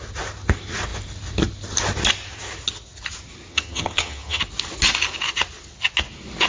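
Flat-blade screwdriver prying at the snap ring on a Tru Count clutch hub: scattered small metal clicks, taps and scrapes.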